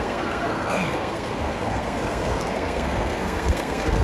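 River water rushing steadily through shallows, with a few low thumps near the end.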